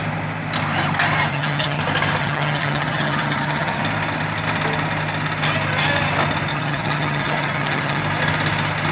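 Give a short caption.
Diesel engines of a JCB 3DX backhoe loader and a farm tractor running.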